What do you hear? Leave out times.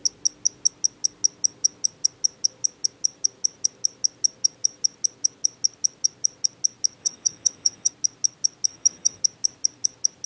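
Mechanical watch ticking.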